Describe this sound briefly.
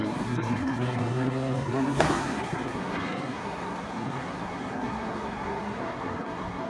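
London Underground 1972 Stock tube train accelerating out of the platform.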